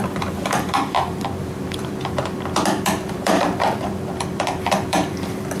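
Screwdriver driving screws into the plastic handle and back cover of an Orpat electric iron: irregular small clicks and taps of the tip in the screw heads and of the plastic housing, in scattered clusters.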